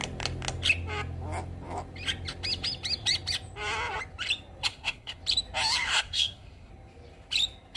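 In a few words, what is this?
myna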